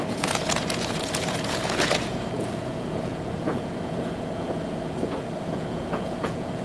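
Crinkling and rustling of plastic snack packaging being gathered up for about two seconds, then a steady background hum with a faint thin whine.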